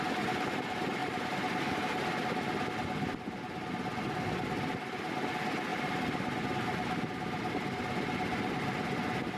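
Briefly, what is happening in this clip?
Mondial Turbo Force 8, 50 cm, eight-blade, 150 W electric fan running at top speed: a steady rush of air with a constant whine underneath.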